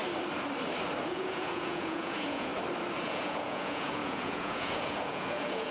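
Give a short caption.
Osaka Metro Midosuji Line 30000-series subway train running past the platform.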